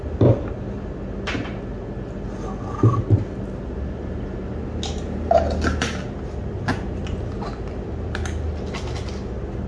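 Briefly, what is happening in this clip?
Scattered knocks and clinks of jars and ingredients being handled.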